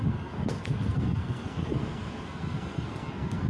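Steady low-pitched background noise with a faint click a little under a second in.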